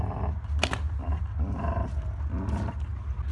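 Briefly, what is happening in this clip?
German shepherd and pit bull growling while tugging on a toy, in rough irregular bursts.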